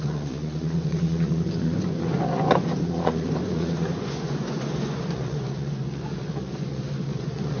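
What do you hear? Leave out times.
Four-wheel-drive vehicle's engine running steadily at low speed over a rough off-road track, with knocks and rattles.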